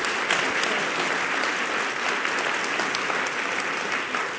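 An audience applauding: steady clapping from many hands, tailing off near the end.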